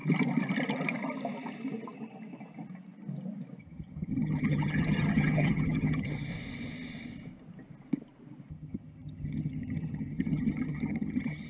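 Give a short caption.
A scuba diver breathing through a regulator underwater.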